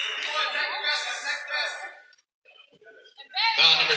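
Several people's voices talking in a gymnasium, dropping away to near silence a little past halfway, then picking up again just before the end.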